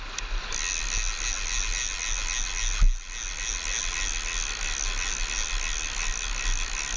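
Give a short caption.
Fly reel's click-and-pawl drag buzzing steadily as a hooked Atlantic salmon pulls line off, over the rush of river water.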